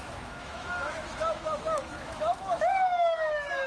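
Fire engine siren sounding a quick run of short rising-and-falling chirps, then a long tone sliding down in pitch near the end, as the apparatus moves off on a call.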